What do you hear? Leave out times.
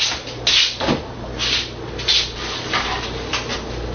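Kitchen clatter: irregular knocks and clinks of dishes and utensils handled on a counter.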